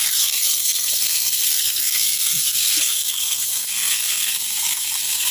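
Cuttlefish sizzling in melted butter on a hot griddle pan: a steady high hiss with fine crackling.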